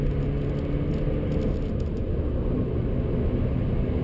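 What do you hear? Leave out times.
Inside the cabin of a BMW 125d at track speed: its four-cylinder turbodiesel drones, rising and falling in pitch with the revs, over heavy tyre and road rumble.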